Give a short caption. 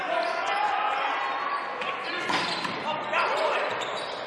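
Indoor men's volleyball rally sounds echoing in a large gym: the ball being struck on serves, sets and spikes and landing on the hardwood court, amid players' shouts and spectators' voices.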